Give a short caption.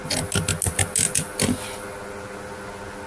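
Typing on a computer keyboard: quick runs of key clicks in several bursts.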